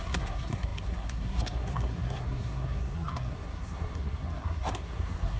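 Japanese Chin dog wading in shallow river water, its paws splashing sharply now and then, over a steady low rumble.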